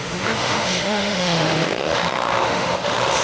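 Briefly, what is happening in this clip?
Several motocross dirt bikes riding the track, their engines revving up and down over and over, with overlapping engine notes rising and falling in pitch.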